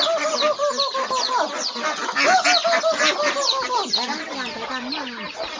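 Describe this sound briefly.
A flock of chickens and chicks at feeding: hens clucking in quick runs of repeated calls while many chicks peep busily over them.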